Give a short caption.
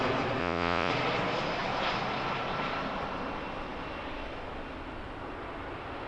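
Jet engines of a landing twin-engine airliner running at approach power: a loud, steady rush with a faint whine. It fades away as the plane touches down and rolls off down the runway.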